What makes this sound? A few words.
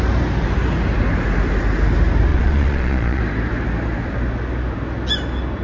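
engine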